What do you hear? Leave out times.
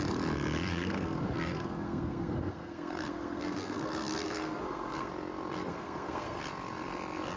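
Motocross bike engines revving up and falling back again and again, as when riding on a track.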